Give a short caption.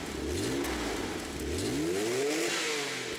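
Nissan R32 Skyline GT-R's RB26DETT twin-turbo straight-six idling through a Kakimoto Full Mega N1 aftermarket exhaust, blipped in a few quick revs that rise and fall.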